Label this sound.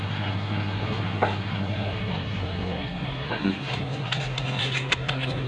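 motor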